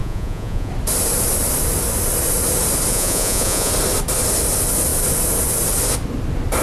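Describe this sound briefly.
Airbrush spraying paint.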